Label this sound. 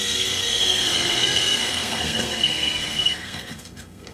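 RC helicopter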